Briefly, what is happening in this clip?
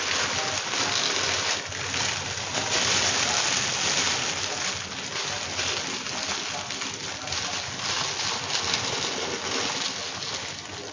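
Peanuts in a wok sizzling and crackling steadily as they fry.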